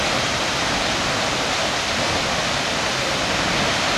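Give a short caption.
Akaka Falls, a tall waterfall, plunging into its pool.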